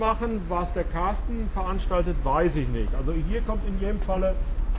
We are joining here a guided tour through the city’s art and artists’ quartiers, the “Martin-Luther Viertel” in Hamm. Chairman Werner Reumke leads members of the area’s support associations (“Förderverein des Martin-Luther-Viertels”) through the neighborhood. Only two weeks to go till the big annual Arts-Festival “La Fete”…
Wir folgen hier einer ausserordentlichen Stadtführung durch das Martin-Luther-Viertel, das Kunst und Künstlerviertel der Stadt. Werner Reumke, Vorsitzender des Fördervereins begeht das Quatier zusammen mit Vereinsmitgliedern. Nur noch zwei Wochen bis zum grossen jährlichen Kunst- und Kulturfest “La Fete”…
recordings are archived at: